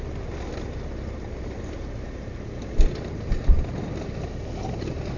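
Motorcycle riding slowly on a dirt road: a steady low rumble of engine, wind and road noise, with a few short low thumps a little past halfway.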